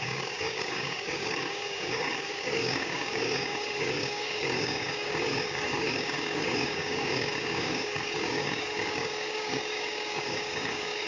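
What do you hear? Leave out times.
Electric hand mixer running on high, its beaters whipping liquid cream in a bowl. It is a steady motor whine with the quick churning patter of the beaters through the cream.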